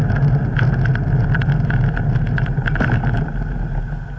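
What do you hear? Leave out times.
Wind buffeting the microphone and road rumble from a moving bicycle.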